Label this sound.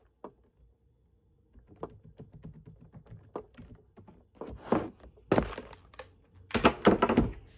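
knocks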